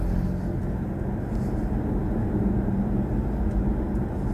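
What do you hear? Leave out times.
Steady tyre and road rumble from a BMW i4 M50 electric car driving at moderate speed, heard from inside the cabin, with no engine note.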